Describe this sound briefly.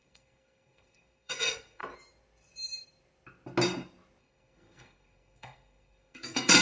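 A ceramic plate knocking and scraping on a kitchen counter as a burger is handled on it: about eight short separate clatters with quiet between, one with a brief ring.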